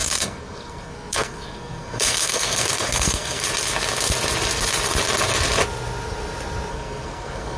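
Stick (arc) welding on a GY6 scooter engine case: the arc crackles in a short burst at the start and again briefly about one and a half seconds in, then sputters and crackles steadily for about three and a half seconds before cutting off.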